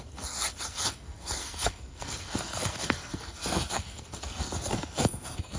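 Cloth face mask rustling and rubbing as hands turn it right side out, in irregular rustles with light knocks.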